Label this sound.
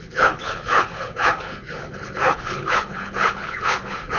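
scissors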